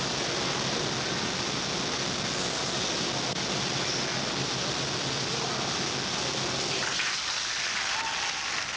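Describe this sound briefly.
A steady rushing noise with a low hum.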